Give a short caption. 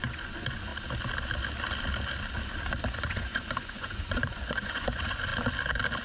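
Steady rain during a thunderstorm.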